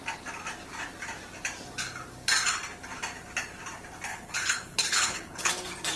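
Irregular clicks and taps from hands working a bass guitar's strings and tuning pegs, with a few faint plucked notes.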